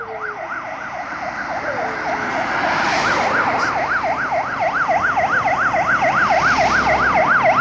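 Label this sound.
fire engine siren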